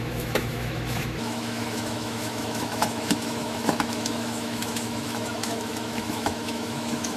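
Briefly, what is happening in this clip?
Raw chicken wings being worked by hand in a bowl of seasoning.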